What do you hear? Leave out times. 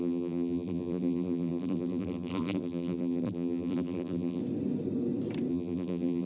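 A steady low hum or rumble.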